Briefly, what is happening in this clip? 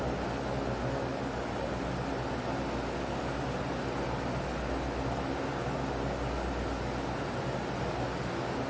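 Steady mechanical hum with a hiss, several low tones held unchanging throughout, like a running fan or air-conditioning unit.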